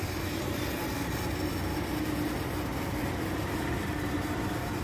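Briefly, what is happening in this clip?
Steady low rumble of CNG filling machinery while the car's tank is filled.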